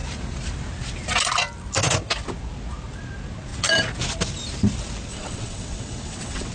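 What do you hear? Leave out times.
Scattered sharp clicks and taps of chopsticks and hands working at an electric crepe maker, a few loud ones in small clusters, over a low steady background noise.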